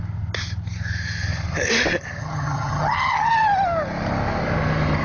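ATV engine running low and steady. A short loud burst of noise comes just before two seconds in, and about three seconds in a person lets out a drawn-out yell that rises and then falls away in pitch.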